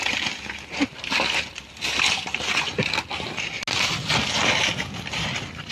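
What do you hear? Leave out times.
A small fire of dry leaves and twigs crackling as it catches.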